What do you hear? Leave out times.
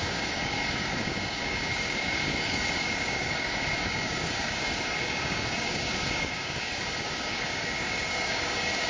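Airbus A320-family airliner's jet engines running at low taxi power as the aircraft rolls slowly along the runway: a steady whine with two constant high tones over low rumbling noise.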